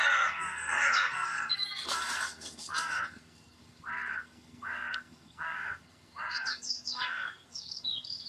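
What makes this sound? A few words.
crow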